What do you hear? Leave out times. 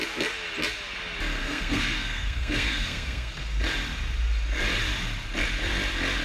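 Four-stroke Kawasaki dirt bike engine revving and accelerating, its pitch rising and falling with the throttle. Several sharp knocks break through.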